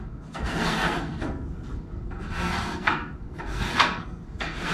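Rubbing and scraping on pine boards as a line is marked along a steel-tube straightedge laid across them: about four separate swishing strokes, with a sharp tick about four seconds in.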